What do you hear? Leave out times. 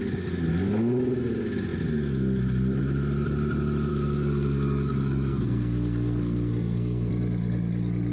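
Heavily tuned Nissan GT-R's twin-turbo V6 running at idle, blipped to a short rev and back down a few times.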